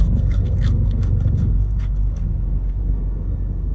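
Low, steady rumble of car road and engine noise inside the cabin of a moving car, with faint scattered clicks in the first couple of seconds.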